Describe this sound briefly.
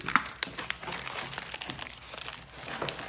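Plastic packaging and paper crinkling and rustling as paint-by-number kit pieces (shrink-wrapped paint pots, a plastic brush packet, paper sheets) are handled and gathered up, with many short crackles and clicks.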